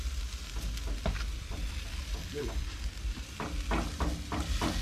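Halved jerk chickens sizzling on a drum grill as sauce is brushed onto them. From about three and a half seconds in, a quick run of taps and scrapes from the basting brush, about four a second, over a steady low rumble.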